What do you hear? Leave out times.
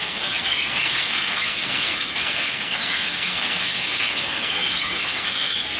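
A large flock of blackbirds calling all at once: a dense, steady chorus of many overlapping squeaks and chatter.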